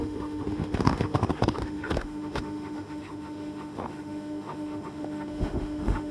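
Aquarium canister filter running with a steady low hum, with scattered clicks and knocks about a second in and again near the end.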